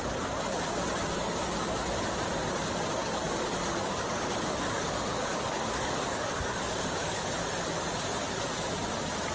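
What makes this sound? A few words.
creek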